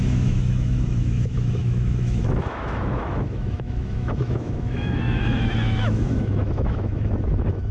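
2003 Ford Focus four-cylinder engine running under way, loud through an exhaust whose catalytic converter has been gutted, with wind buffeting the microphone.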